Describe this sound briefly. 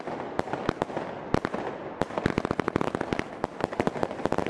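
Argento Hermes 20 mm compound firework battery firing at full power.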